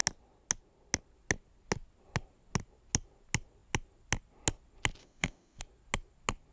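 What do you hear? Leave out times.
Hammer blows driving a stake into hard ground.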